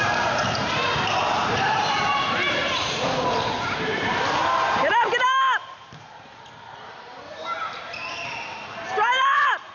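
Many overlapping voices echoing in a gymnasium. After a drop in level about halfway through, there are two short high squeaks, one then and one near the end, typical of sneakers on a hardwood court.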